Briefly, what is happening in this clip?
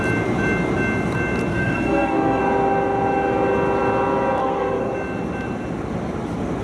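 Train horn sounding a held chord over a steady rumbling noise.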